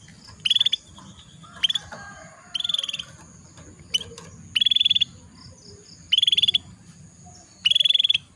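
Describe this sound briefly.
Female canary calling for a male.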